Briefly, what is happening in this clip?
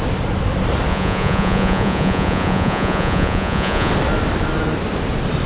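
Wind rushing over the microphone of a moving bicycle in city traffic.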